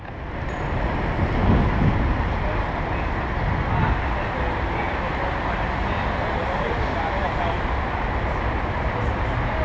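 Steady city street traffic noise picked up by a handlebar-mounted camera: an even rumbling haze, heaviest in the low end, fading in over the first second.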